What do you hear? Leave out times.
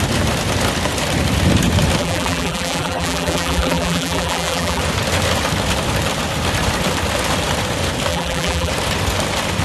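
Heavy rain pouring down steadily in a downpour.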